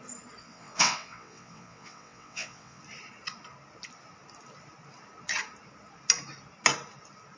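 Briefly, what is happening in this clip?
A steel spoon clinking and scraping against a metal cooking pot while grated raw mango is stirred: scattered sharp knocks.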